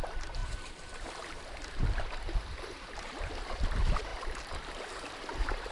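Wind buffeting the microphone in gusts, with faint splashing and small scattered clicks.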